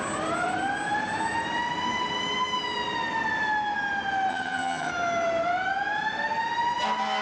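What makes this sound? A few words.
fire truck siren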